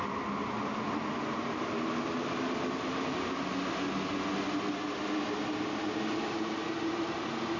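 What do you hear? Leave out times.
Alstom NS-93 rubber-tyred metro train running along the platform with a loud, steady din.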